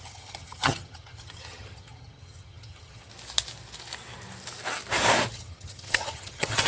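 A men's long zip wallet set down on a table with a single sharp knock about half a second in, followed by a faint click and a few soft rustling swells near the end.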